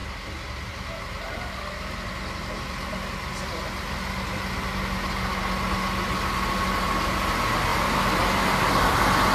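SNCF X 73500-series diesel railcar approaching, its engine hum and running noise growing steadily louder as it draws nearer.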